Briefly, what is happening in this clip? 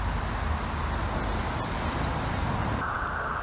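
Insects trilling in a high-pitched, pulsing chorus over a low rumble.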